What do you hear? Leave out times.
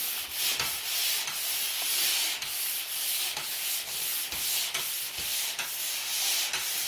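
Drywall pole sander with 120-grit paper sanding dried joint compound on drywall in quick, continuous back-and-forth strokes: light sanding that only knocks down the edges of the mud.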